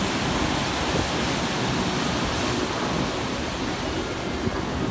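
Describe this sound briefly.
Ocean surf breaking and washing in a steady rush, with low wind rumble on the microphone.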